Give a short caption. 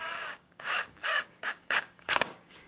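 Wooden knocks and clicks as a homemade sandpaper sanding drum is handled and fitted into a drill press.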